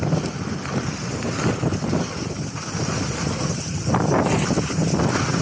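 Wind buffeting the action camera's microphone on a YT downhill mountain bike at speed, mixed with the tyres on loose dry dirt and the bike rattling over the bumps, with a few harder knocks about two-thirds of the way through.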